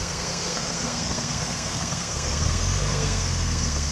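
Insects calling in a steady high drone, with a low rumble coming in about two and a half seconds in.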